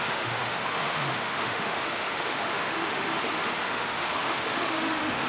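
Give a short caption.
Shallow freshwater creek running over rocks: a steady, even sound of flowing water.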